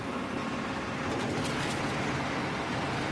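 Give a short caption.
1987 Ford C-Series garbage truck's engine running steadily.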